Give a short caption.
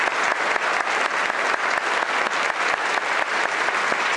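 Concert audience applauding.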